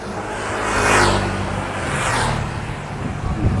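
A motorbike riding past close by, its engine growing louder to a peak about a second in and then fading away.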